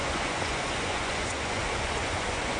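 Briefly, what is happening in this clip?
Small woodland stream rippling and splashing over rocks in a steady rush of water.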